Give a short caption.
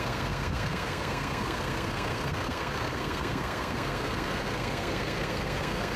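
Large fire engine's diesel engine idling as a steady low rumble.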